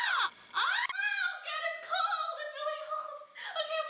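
A woman shrieking as mayonnaise is squeezed onto her head: high screams that rise and fall, about a second apart, for the first second. She then breaks into squealing laughter.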